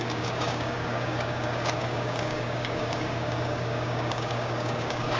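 Chocolate enrobing machine running: a steady hum with light rattling ticks from the wire conveyor, and a short hiss near the end.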